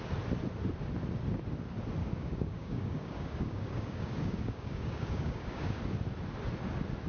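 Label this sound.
wind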